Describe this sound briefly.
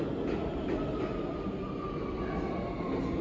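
R160 subway train pulling into an underground station and braking, its propulsion motors whining in tones that fall steadily in pitch as it slows.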